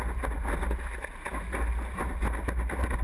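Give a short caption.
Water rushing and splashing around a surfboard's nose as it is paddled into and rides a wave, with heavy low wind buffeting on the board-mounted microphone.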